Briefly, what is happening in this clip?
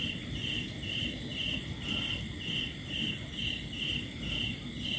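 Crickets chirping.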